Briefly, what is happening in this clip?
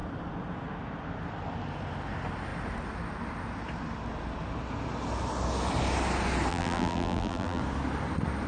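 Road traffic on a country lane.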